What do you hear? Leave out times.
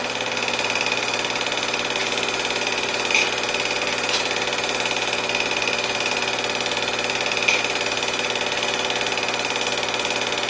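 Home-movie film projector running: a steady mechanical whir and hum made of many even tones.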